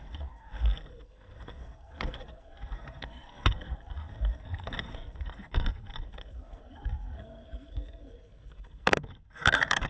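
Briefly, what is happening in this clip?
Wind buffeting the microphone of an action camera hanging from a kite line, with irregular knocks and scrapes from the swinging camera rig.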